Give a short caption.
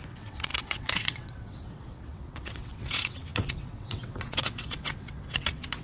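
Small knife cutting and peeling firm raw quinces by hand: irregular crisp slicing and scraping sounds, with a few sharper knocks scattered through.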